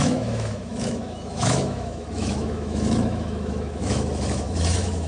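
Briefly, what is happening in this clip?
Caged Jeep Wrangler YJ off-road rig's engine revving hard again and again, pitch rising and falling, as it claws up a steep dirt slope, with sharp knocks throughout. Spectators' voices run under it.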